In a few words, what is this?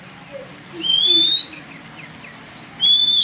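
songbird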